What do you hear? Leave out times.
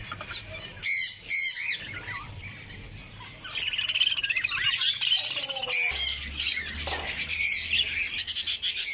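Caged small birds chirping in quick, high-pitched calls.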